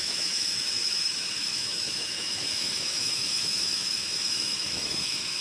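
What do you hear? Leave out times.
Military fighter jet engines running on the flight line, a loud steady high whine.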